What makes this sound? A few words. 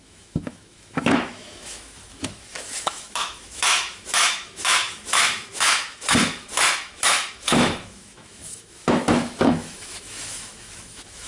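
metal tapping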